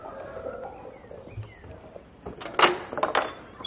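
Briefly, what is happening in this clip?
Camera handling noise.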